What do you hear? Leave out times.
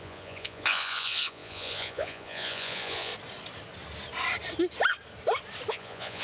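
Two brief bursts of rustling.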